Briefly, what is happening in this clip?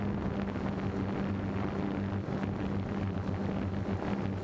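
Multirotor drone's electric motors and propellers running in steady flight as heard by its onboard camera: a loud, even hum under a rush of wind on the microphone.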